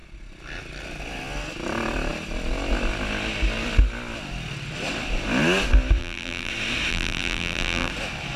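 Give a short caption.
Husqvarna TC250R motocross bike engine revving hard and easing off again and again through the gears at racing speed, heard from on the bike, with wind rumbling on the microphone.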